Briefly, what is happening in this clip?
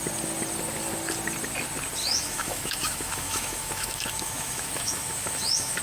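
A person eating noodle soup: small chewing and slurping mouth sounds with scattered clicks of chopsticks and spoon. Behind it a steady high-pitched insect hum and a few short rising chirps.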